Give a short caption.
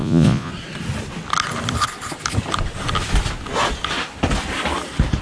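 Handling sounds at an RV's 12-volt fuse panel: a few sharp knocks and thunks as a fuse is pushed back into its slot.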